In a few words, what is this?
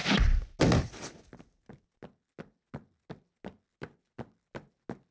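footsteps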